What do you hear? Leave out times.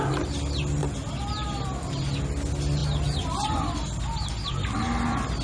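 Cattle mooing.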